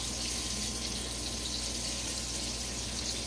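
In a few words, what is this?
hiss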